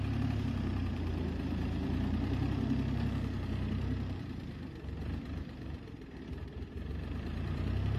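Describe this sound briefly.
Champ MS4340 4×4 tractor's diesel engine running as it is driven about, its pitch rising and falling with the throttle.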